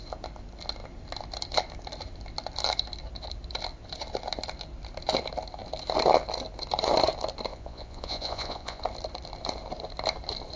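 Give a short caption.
The foil wrapper of a Pokémon trading card booster pack crinkles and tears as it is opened by hand.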